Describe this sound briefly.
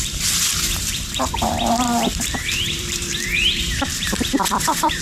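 Chickens clucking in several short bouts, with scratchy rustling and clicks from foraging in dry leaves and compost. Now and then there are short rising chirps.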